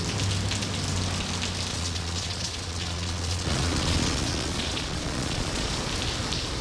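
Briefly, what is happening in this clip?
Heavy rain pouring onto wet pavement, a steady dense hiss that swells and eases.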